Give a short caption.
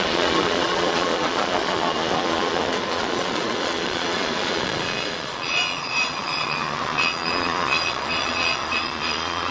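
Electric multiple unit train running close by, with steady wheel-on-rail rolling noise.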